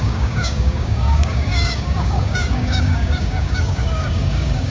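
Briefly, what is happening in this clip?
Geese honking over and over, over a steady low rumble.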